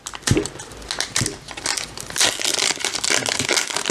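Foil wrapper of a Pokémon trading card booster pack crinkling and tearing as it is ripped open by hand, in a string of irregular sharp crackles.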